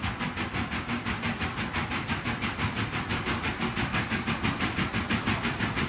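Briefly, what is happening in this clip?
A narrow-gauge steam locomotive approaches working steam, its exhaust chuffing in a steady rapid beat.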